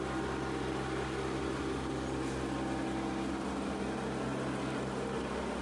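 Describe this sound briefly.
Steady low mechanical hum made of several held tones, growing gradually louder.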